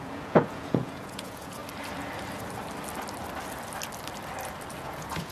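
Silicone spatula stirring flour in a bamboo wooden bowl: a soft, steady scraping rustle. Two sharp knocks come about half a second in, and a few lighter taps come near the end.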